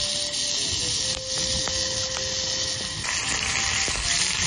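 Pieces of beef sizzling in a hot cast-iron skillet, a steady hiss that grows fuller about three seconds in as more meat goes in. A few light clicks sound through it.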